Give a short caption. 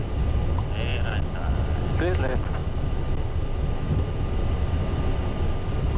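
Airbus A320 cockpit noise while taxiing: a loud, steady low rumble from the idling jet engines and cockpit airflow, with a thin steady whine over it.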